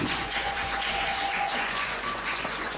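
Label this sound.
applause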